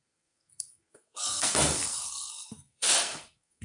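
An interior room door being handled: a faint latch click, a longer noise as the door moves, then a sudden sharp thud about three seconds in and a shorter knock just before the end.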